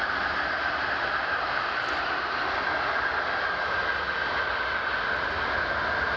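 Boeing C-17A Globemaster III's four Pratt & Whitney F117 turbofan engines running steadily as the transport taxies, a loud rush with a steady high whine over it.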